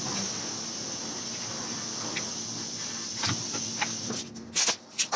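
Hand tools clicking against a Honda K24 aluminum engine block during a HeliCoil repair of stripped bolt threads. A few scattered sharp clicks, with a cluster of louder ones near the end, over a steady high hiss.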